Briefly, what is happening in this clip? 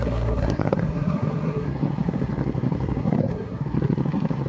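Yamaha XSR700's parallel-twin engine through an Akrapovic carbon full exhaust system with the dB killer removed, running loud under way. The exhaust note climbs in pitch and drops back about half a dozen times as the rider opens and closes the throttle.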